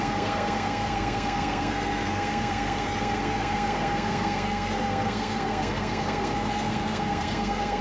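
Fuel tanker's pump and flow meter unit running steadily: a constant high whine over a low, even engine hum.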